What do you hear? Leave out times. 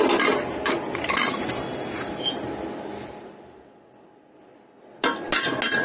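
Chipping hammer knocking slag off a fresh stick-weld bead on steel tubing.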